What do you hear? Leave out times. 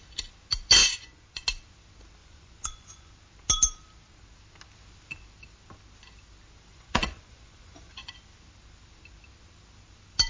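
Glassware and dishes clinking on a table during a meal.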